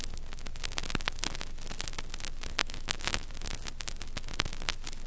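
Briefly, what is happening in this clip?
Surface noise of a vinyl record playing a blank stretch of groove: steady hiss with dense crackle and clicks.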